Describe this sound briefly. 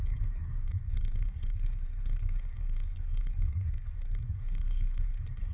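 Wind buffeting and road rumble on a camera mounted outside on the front of a moving bus: a steady low rumble that wavers constantly.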